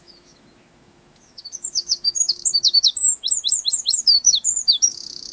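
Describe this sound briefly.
A small songbird singing.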